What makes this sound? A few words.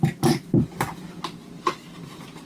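caulking gun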